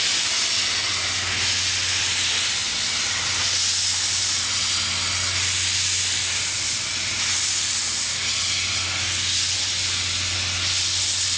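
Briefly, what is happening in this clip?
Steam locomotive, the C56 160, hissing steam steadily.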